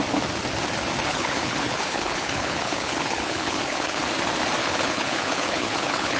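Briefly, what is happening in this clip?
Heavy rain falling steadily.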